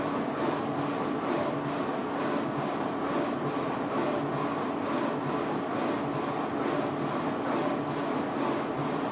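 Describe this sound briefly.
Focus Alpha-Jet A2 UV flatbed printer running a print on a mug in its rotary jig: a steady mechanical whir of the carriage and motors, with a low hum and a fainter higher whine.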